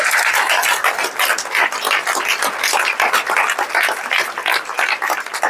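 Audience applauding: dense, irregular clapping that thins out near the end.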